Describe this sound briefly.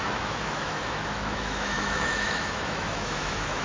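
Steady city street traffic.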